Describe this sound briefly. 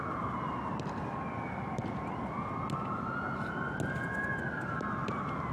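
A wailing emergency-vehicle siren.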